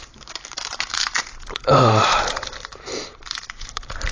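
Wrapper of a hockey card pack being torn open and crinkled by hand, a crackly run of tearing and rustling, with a brief vocal sound about two seconds in.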